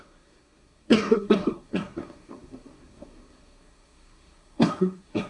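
A man coughing hard in fits: one short cough, then a run of coughs that trail off, then two more about four and a half seconds in. He is choking on a piece of food.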